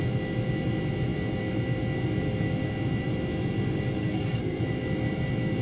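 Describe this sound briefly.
Boeing 747-400's Rolls-Royce RB211 turbofan engines at climb power, heard from inside the cabin over the wing. A steady, loud rumble carries several high, held engine tones above it.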